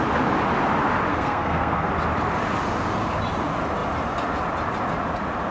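Steady road traffic on a multi-lane city road: an even noise of tyres and engines, with no single vehicle standing out.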